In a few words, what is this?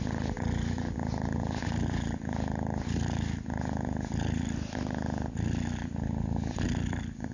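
cat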